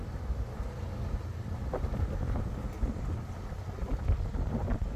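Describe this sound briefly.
Motorboat engine running steadily underway, a low rumble, with wind buffeting the microphone.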